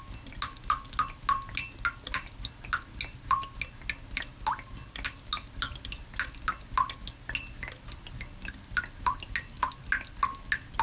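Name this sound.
dripping water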